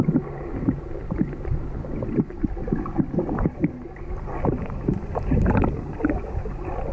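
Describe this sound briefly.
Muffled underwater sound of a swimming pool, heard by a submerged camera: water churning and bubbling, with many small irregular crackles and knocks, as a swimmer kicks and strokes close by.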